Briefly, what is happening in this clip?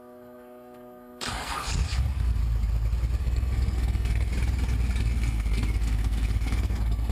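Drag car's 355 cubic-inch small-block Chevy V8 with Flowmaster mufflers being started: a couple of clicks and a short whir.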